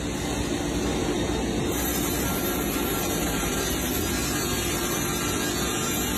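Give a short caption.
Steady mechanical din of plywood production-line machinery running, a constant low rumble and hum with no breaks.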